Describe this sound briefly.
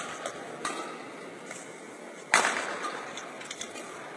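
Badminton rackets striking the shuttlecock, each sharp crack echoing in the hall.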